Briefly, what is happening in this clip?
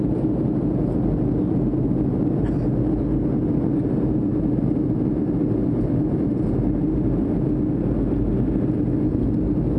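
Jet airliner cabin noise on approach to landing: a steady rush of airflow and engine drone, with one constant low hum under it.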